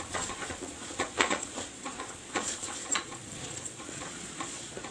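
Wooden spatula stirring and pressing a mashed potato filling in a non-stick frying pan, giving irregular light taps and scrapes against the pan.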